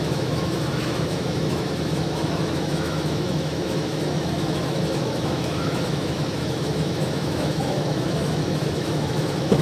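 Steady mechanical drone of a running motor with a low hum, and one short light knock near the end.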